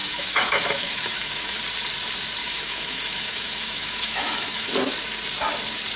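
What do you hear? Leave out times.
Sofrito of chopped onion and peppers sizzling steadily in oil in a stainless steel pot.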